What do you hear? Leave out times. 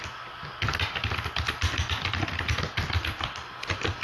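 Typing on a computer keyboard in uneven runs of quick keystrokes.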